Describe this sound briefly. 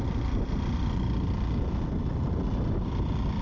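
Mercury F3.5 four-stroke single-cylinder outboard running steadily under way, pushing an inflatable boat.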